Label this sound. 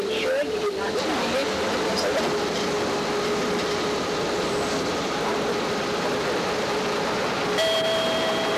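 vehicle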